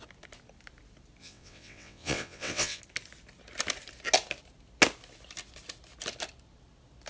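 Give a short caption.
Handling noise from a plastic clamshell VHS case and the cassette inside it: irregular clicks, taps and rubbing as the case is opened and the tape is taken out and turned over.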